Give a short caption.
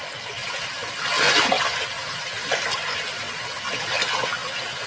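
Lions wading and swimming across a river channel: water sloshing and splashing around them.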